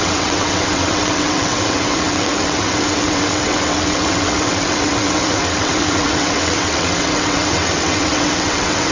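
Steady mechanical hum and hiss of distillery equipment running, with one constant low note and no distinct knocks or pours.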